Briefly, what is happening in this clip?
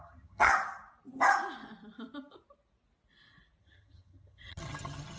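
A dog barking.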